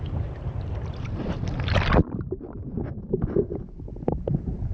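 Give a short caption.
Wind buffeting and water sloshing on an action camera's microphone in shallow sea.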